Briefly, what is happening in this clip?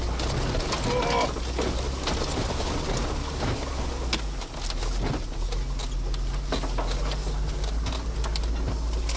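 Toyota Land Cruiser 80 heard from inside the cabin while driving slowly over a rough forest track: a steady low engine drone whose pitch eases up and down with the throttle.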